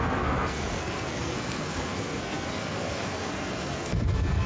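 Heavy rain pouring onto wet pavement, a steady even hiss. Near the end a louder low rumble cuts in suddenly.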